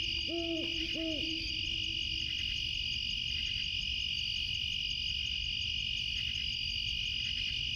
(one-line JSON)
{"title": "Edward G Bevan Fish and Wildlife Management Area, Millville, NJ, USA - owls and insects", "date": "2008-07-14 00:15:00", "description": "great horned owls, insect drone\nfostex fr2le, at3032 omni", "latitude": "39.33", "longitude": "-75.07", "altitude": "26", "timezone": "America/New_York"}